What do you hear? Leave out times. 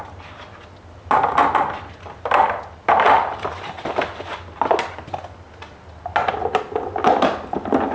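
Clear plastic storage bins and containers being picked up, set down and slid onto fridge shelves and into drawers: irregular knocks and clatters.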